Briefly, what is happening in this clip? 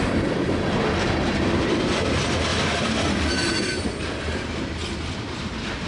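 Freight train of covered hoppers and gondolas rolling over a grade crossing, its wheels clattering rapidly over the rail joints.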